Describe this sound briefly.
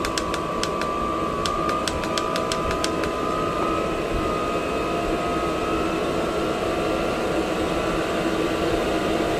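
Diesel air heater running: a steady blower-fan whine over a hiss.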